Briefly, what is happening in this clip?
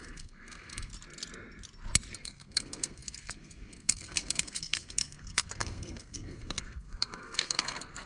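Metal climbing gear on a harness, carabiners and protection, jingling and clinking irregularly as the climber moves up the rock.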